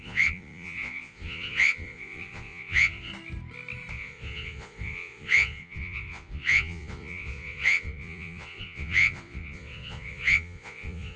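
Tree frog calling: a continuous trilling chorus with nine loud, sharp croaks standing out over it, roughly one a second with one longer gap, stopping shortly before the end.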